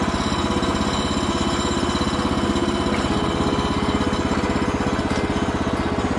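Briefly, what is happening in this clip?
Gas engine of a Woodland Mills HM130MAX portable sawmill idling steadily with an even, fast pulse.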